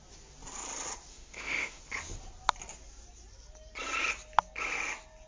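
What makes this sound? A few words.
dog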